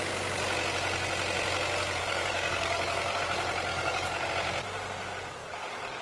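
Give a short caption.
Wheeled front-loader tractor's engine running steadily while it loads cut logs.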